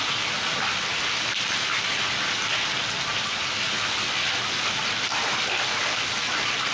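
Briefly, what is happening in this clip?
Water spilling from the raised spa into the pool, a steady splashing patter.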